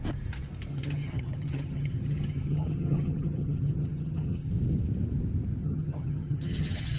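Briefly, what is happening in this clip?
Low rumble of wind on the microphone, with scattered clicks from handling a spinning rod and reel while reeling in a hooked fish.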